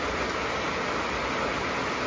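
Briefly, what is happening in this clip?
Rain falling on a corrugated metal roof, a steady hiss.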